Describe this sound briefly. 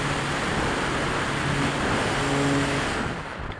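RC model aeroplane in flight heard from its wing-mounted camera: the motor and propeller run hard with a steady droning tone over loud rushing air.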